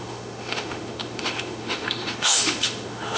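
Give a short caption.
Close-miked eating sounds of a mouthful of zucchini noodles in creamy Alfredo sauce.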